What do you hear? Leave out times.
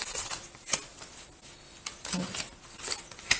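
Oracle cards being handled and laid onto a cloth-covered table: light paper rustling with a few soft taps.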